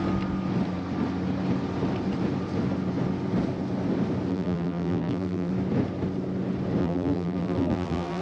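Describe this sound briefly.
Small boat's outboard motor running steadily at cruising speed, with wind buffeting the microphone.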